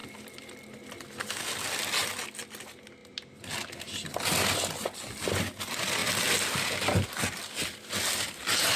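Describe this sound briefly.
Plastic bags crinkling and rustling in irregular bursts as bagged frozen fish and meat are moved about by hand.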